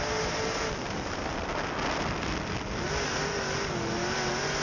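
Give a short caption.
B-Modified dirt race car's engine heard from inside the cockpit at racing speed.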